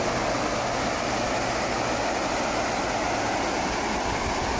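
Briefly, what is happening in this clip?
Water rushing steadily over a weir.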